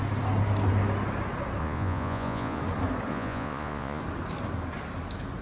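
Fresh bamboo shoots being peeled by hand: a few short, crisp rustling tears of the sheaths over a steady low hum and street background noise.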